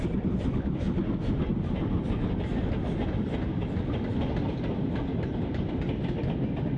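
Freight train wagons rolling past on jointed track: a steady rumble with rapid, regular clicks as the wheels cross the rail joints.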